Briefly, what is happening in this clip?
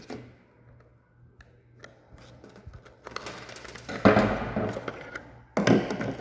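Plastic fuel pump canister being pried apart with a screwdriver: scraping and clicking of plastic.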